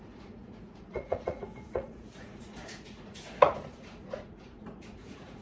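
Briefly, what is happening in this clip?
Kitchen utensils knocking against dishes as ketchup is emptied from a measuring cup into a bowl of egg and milk.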